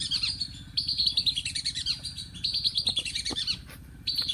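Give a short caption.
Birds chirping in fast, repeated phrases.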